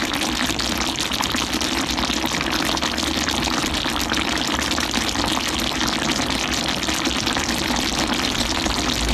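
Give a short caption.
Chicken and pork adobo simmering in coconut milk in a wide metal pan: a steady bubbling with a fine crackle.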